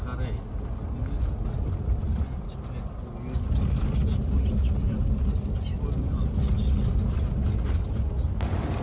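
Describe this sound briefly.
Car cabin road noise while driving.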